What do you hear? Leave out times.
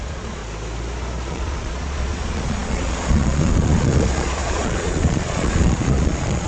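Volvo XC70 D5 AWD ploughing through deep mud and standing water: the engine runs steadily under load while the tyres churn and splash through the slop, growing louder as the car nears.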